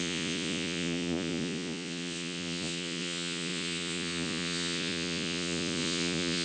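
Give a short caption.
1983 Bolens G11 LT lawn tractor's 11 hp Briggs & Stratton engine, built up with raised compression and a different cam, running steadily under load while mowing.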